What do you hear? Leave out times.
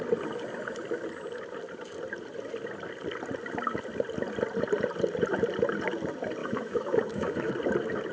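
Underwater sound picked up by a submerged camera: a steady, dense crackle of tiny clicks, typical of snapping shrimp on a coral reef.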